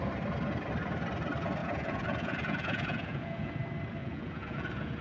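Diesel locomotive engine running with a heavy rumble as the locomotive rolls past close by.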